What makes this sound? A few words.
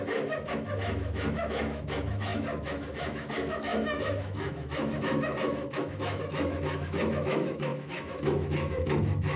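hand saw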